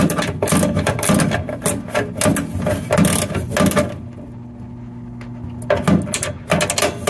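Klein mini ratchet clicking in quick runs as it drives a small screw, with a pause of about two seconds past the middle before a second run of clicks.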